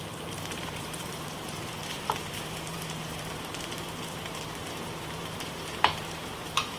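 Thin semolina chilla batter sizzling in oil on a hot non-stick pan: a steady, quiet frying hiss from the oil drizzled around its edges. A few light clicks of a steel spoon touching the pan come in now and then.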